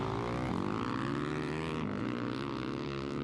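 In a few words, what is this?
motorcycle engine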